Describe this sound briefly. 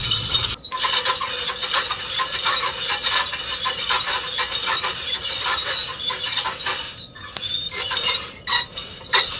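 Coffee beans rattling and clinking as they tumble inside a hand-cranked wire-mesh drum roaster turned over a campfire. The rattle is dense and busy for much of the time.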